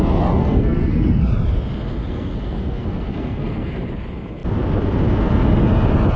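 Wind and road rush of a motorcycle at speed, with oncoming vehicles swishing past, each one falling in pitch as it goes by. The level jumps up suddenly about two-thirds of the way through.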